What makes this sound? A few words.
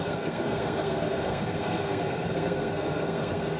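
hammer and anvil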